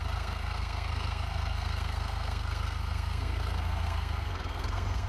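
Case International 845 XL tractor's diesel engine idling steadily, a low even rumble.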